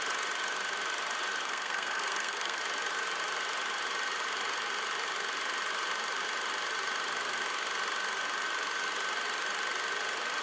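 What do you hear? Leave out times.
Steady mechanical running noise, even in level, with a constant high-pitched whine.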